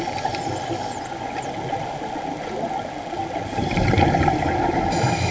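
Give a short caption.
Scuba diver breathing through a regulator underwater.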